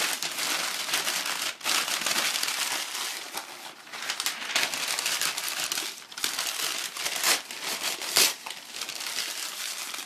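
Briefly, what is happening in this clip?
Newspaper being crumpled and stuffed into a styrofoam-lined shipping box as packing, in crinkling bursts.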